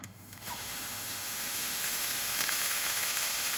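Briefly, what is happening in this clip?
Marinated chicken pieces in their soy-sauce and rice-vinegar marinade hitting a hot oiled skillet.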